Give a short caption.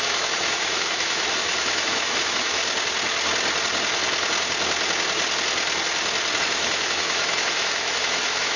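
Ford Model T's four-cylinder engine being hand-cranked, with a couple of brief clicks.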